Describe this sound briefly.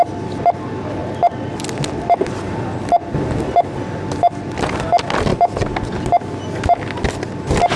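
Checkout barcode scanner beeping as items are passed over it.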